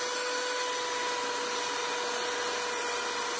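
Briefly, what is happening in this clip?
Electric hand mixer running steadily, its beaters churning thick cake batter, with a constant motor whine.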